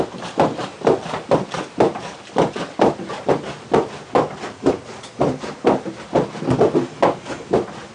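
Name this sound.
fulling mill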